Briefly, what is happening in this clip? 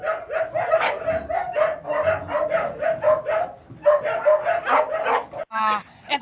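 Chained hunting dogs barking and yipping in rapid, near-continuous bursts.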